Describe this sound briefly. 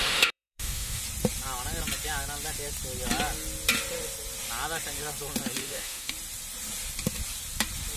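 Onions, tomatoes and green chillies sizzling in hot oil in a large metal pot, stirred with a metal slotted ladle that scrapes and clicks against the pot.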